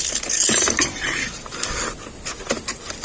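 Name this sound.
coffee beans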